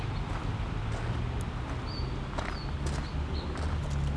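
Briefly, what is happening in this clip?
Footsteps crunching on loose gravel, irregular and uneven, over a steady low rumble.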